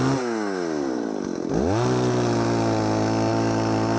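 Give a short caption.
Stihl 038 Magnum two-stroke chainsaw running at high revs while cutting firewood.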